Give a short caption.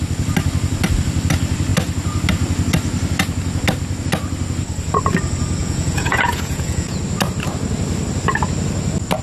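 Hammer striking bamboo stakes.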